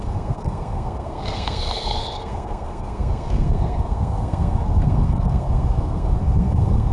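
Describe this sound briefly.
Wind buffeting the body-mounted camera's microphone.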